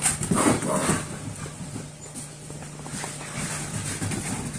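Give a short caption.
Seven-week-old Golden Retriever mix puppies scrambling and play-fighting, with scattered clicks and knocks from paws and claws on the floor.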